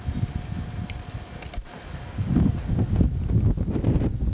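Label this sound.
wind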